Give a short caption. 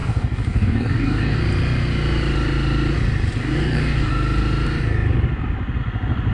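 Honda CRF250 Rally's single-cylinder engine running under way on a dirt trail.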